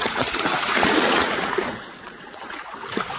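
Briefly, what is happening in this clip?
Golden retriever splashing as it runs and wades through shallow water.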